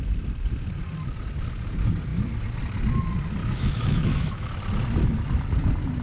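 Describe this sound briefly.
Off-road vehicle engines running with a heavy low rumble.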